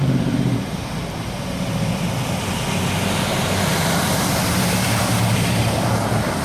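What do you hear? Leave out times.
Cars and a pickup driving through deep floodwater on a street, their tyres throwing up heavy sprays of water over a continuous rushing noise.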